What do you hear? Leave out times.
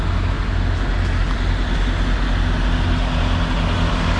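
Semi-truck's diesel engine idling: a steady low hum with an even hiss over it.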